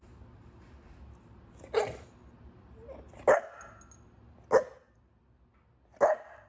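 English Bulldog puppy barking four times, short single barks about a second and a half apart.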